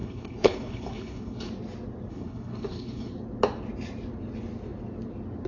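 Spoon stirring milk in a stainless steel pot as vinegar is added to curdle it, with two sharp clinks of the spoon against the pot, about half a second in and about three and a half seconds in, and a few softer taps.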